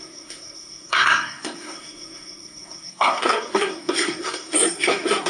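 Clinks of glass on glass as a small glass bowl is tapped against the rim of a glass grinder jar to empty it, a sharp one about a second in. From about three seconds in comes a run of knocks and clatter as the plastic blade-and-lid unit is fitted and twisted onto the glass jar.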